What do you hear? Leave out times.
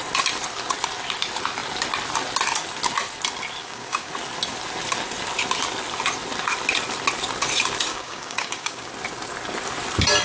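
Vegetables sizzling gently in a pan on the stove, while a metal spoon scrapes and taps inside a small steel bowl to tip out ground coconut paste, giving many small clicks.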